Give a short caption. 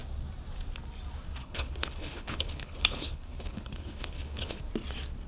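Wood fire crackling and snapping with scattered sharp pops, as breadfruit roast whole in the embers.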